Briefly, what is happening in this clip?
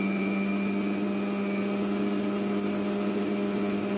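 Electric mixer grinder (mixie) running at a steady speed, pureeing muskmelon pieces with sugar in its steel jar: a steady motor hum with a higher whine over it.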